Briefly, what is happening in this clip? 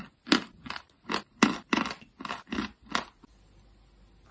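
Chalk being bitten and chewed close to the microphone.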